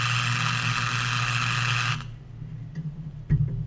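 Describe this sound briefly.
Wire-feed welding arc burning on 3/8-inch steel where a square post meets its base plate.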